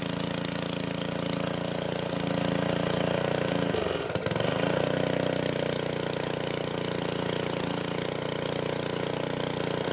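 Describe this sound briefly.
Pressure washer's Briggs & Stratton engine being pull-started.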